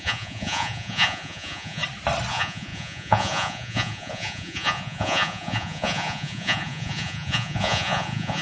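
Wooden spatula stirring and scraping diced carrots, peas and onion in a non-stick frying pan, about two strokes a second, over a faint sizzle as the vegetables sauté.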